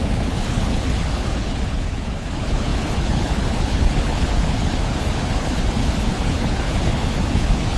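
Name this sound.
waterfall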